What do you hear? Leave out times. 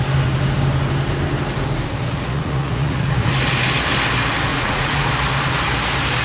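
A vehicle's engine hums steadily at low speed, heard from inside the cabin.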